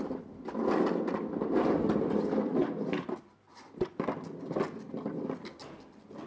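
Plastic wheels of a ride-on wiggle car rolling over tiled paving: a rumbling hiss that rises about half a second in and holds for a few seconds, then turns fainter with scattered clicks and knocks.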